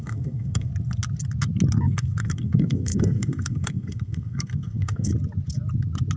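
Rapid, irregular clicks and light knocks over a steady low rumble.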